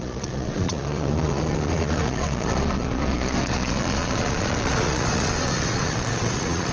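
A motor vehicle passing by, its engine and road noise building to a peak midway and then slowly fading. There is a sharp click about half a second in and another near the middle.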